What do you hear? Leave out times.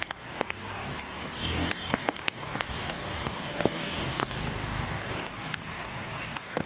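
Heavy rain falling steadily on a wet road.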